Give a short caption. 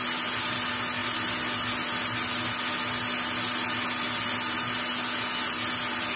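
Small electric motor running steadily with a hum and a hiss, spinning a pool cue shaft while sandpaper on a block trims the mushroomed edge of its leather tip.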